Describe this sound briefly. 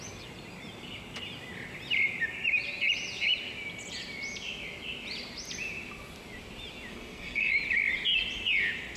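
A bird singing.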